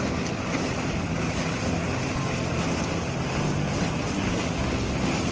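Small boat underway on calm water: a steady motor hum with water rushing past and wind buffeting the microphone.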